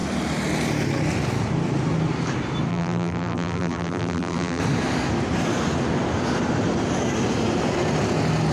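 Diesel engine of a large coach bus running close by as it pulls up and idles, over passing road traffic; the engine hum grows louder near the end.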